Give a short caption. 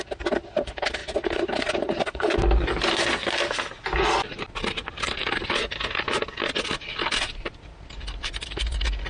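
Paper rustling and scraping as a paper template is handled and pressed around a 3D-printed plastic model-plane fuselage, with scattered knocks on the wooden tabletop.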